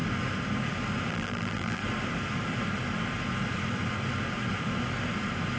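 Steady low hum with a light hiss of background noise, unchanging throughout, with no distinct handling clicks or taps.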